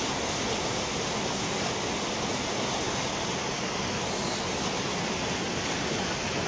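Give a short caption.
Fast, muddy floodwater rushing and churning down a street, a loud, steady noise of moving water.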